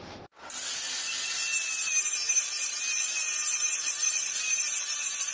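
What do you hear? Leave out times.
Angle grinder with a cut-off disc running and cutting through the metal rear bracket of an electric scooter's deck, a loud, steady, high-pitched whine.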